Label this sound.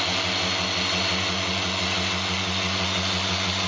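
car polisher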